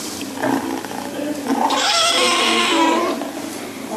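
A young kitten calling: a short sound before a second in, then one drawn-out cry about two seconds in that lasts a little over a second.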